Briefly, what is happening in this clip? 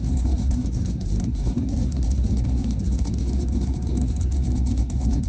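Exhaust of a 1989 Chevrolet C1500's swapped 5.3-litre LM7 V8 through long-tube headers, X-pipe and Magnaflow mufflers.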